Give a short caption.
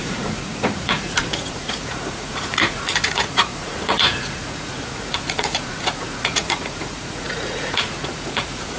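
Irregular light clicks and taps of a small screwdriver and fingers working at a screw in a lighter part clamped in a bench vise, with a short scrape a little past the three-quarter mark.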